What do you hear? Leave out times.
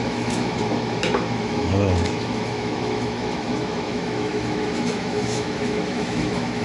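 Steady low mechanical hum of a kitchen appliance motor, with a few light clicks and knocks from kitchen utensils being handled.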